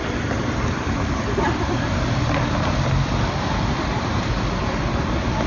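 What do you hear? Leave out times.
Road traffic at a street intersection: cars driving past with a steady low rumble of engines and tyres.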